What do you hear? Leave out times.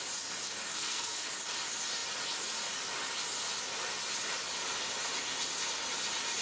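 Primeweld TIG 225X welding arc hissing steadily as a steel cylinder is TIG-welded to a plate.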